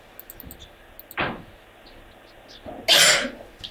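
A person coughing: a short cough about one and a half seconds in, then a louder one about three seconds in.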